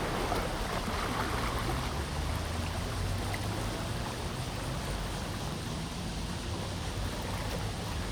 Tide, Fishing port
Zoom H2n MS+XY
Tamsui District, New Taipei City, Taiwan, 18 July 2015